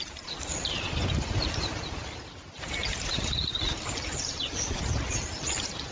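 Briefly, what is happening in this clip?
Small birds chirping and twittering over a steady rushing outdoor hiss, with low rumbling underneath.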